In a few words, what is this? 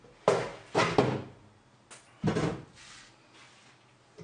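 knocks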